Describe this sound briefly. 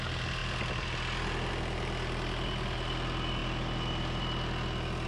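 Thermo King trailer refrigeration unit running with a steady engine drone.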